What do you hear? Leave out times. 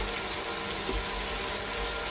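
Salmon steak and green beans sizzling in oil in a frying pan, over the steady hum of an induction cooktop, with a few light spatula taps.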